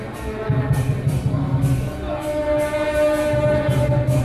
Taipei, Taiwan - Traditional temple festivals
Wanhua District, 貴陽街二段199號